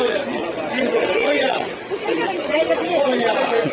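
People talking in the background: overlapping voices and chatter.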